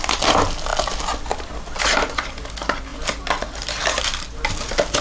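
Clear cellophane shrink wrap being torn and peeled off a trading-card box, crinkling in quick irregular crackles that are loudest in the first couple of seconds.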